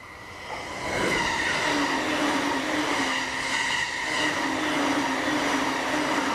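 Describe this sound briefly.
JR electric train passing at over 100 km/h.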